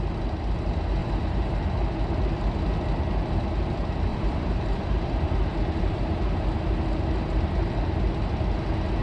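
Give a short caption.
EP20 electric locomotive moving off slowly with a passenger train, giving a steady low running noise.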